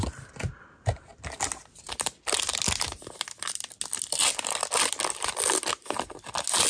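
Foil trading-card booster pack crinkling and tearing as it is pulled open by hand, a dense crackle starting about two seconds in, after a few faint clicks.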